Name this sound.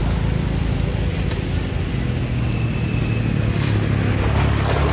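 monkey splashing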